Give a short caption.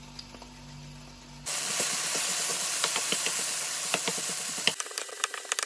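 Scallion oil and chopped kkakdugi (cubed radish kimchi) sizzling and crackling in a frying pan.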